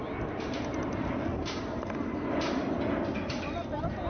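Steady low rumbling background noise with faint distant voices, and several short hissing sounds about a second apart.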